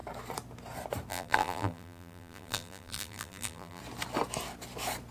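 Green painter's tape torn and pressed onto thin laser-cut plywood pieces: short, scattered crackles and light taps.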